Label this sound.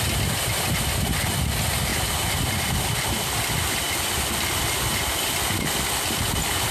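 paddlewheel aerator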